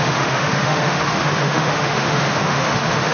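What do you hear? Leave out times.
Shallow floodwater rushing steadily and loudly, a continuous even wash of moving water.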